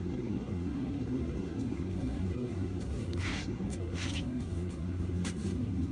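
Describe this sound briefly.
A steady low mechanical rumble.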